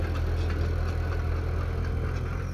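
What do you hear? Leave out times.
Heavy construction machine's diesel engine running steadily.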